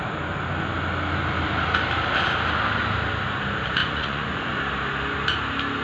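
A few light metallic clicks as clutch plates are set into an automatic transmission clutch drum, over a steady background hum.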